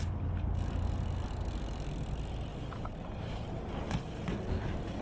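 BMX bike being ridden: tyres rolling on hard ground under a steady low rumble, with a few sharp clicks and knocks.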